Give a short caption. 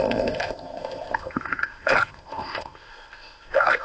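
Water gurgling and sloshing around an action camera held at and below the surface, with scattered sharp clicks and pops of bubbles and water against the housing.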